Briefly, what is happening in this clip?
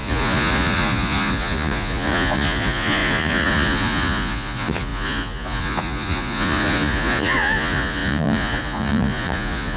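Vizsla and Rhodesian ridgeback dogs running and wrestling through a deep bed of dry fallen leaves, the leaves rustling and crunching under them.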